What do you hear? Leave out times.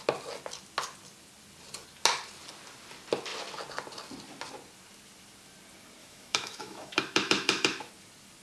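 Metal spoon stirring food in a dish, knocking and scraping against it in irregular clinks.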